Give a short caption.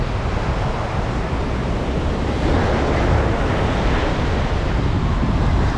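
Ocean surf washing onto the beach, a steady rushing hiss, with wind buffeting the microphone in a low rumble.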